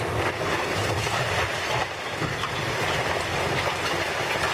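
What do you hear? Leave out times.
Demolition machinery tearing into a building: a loud, continuous mechanical din with metal squealing and clanking.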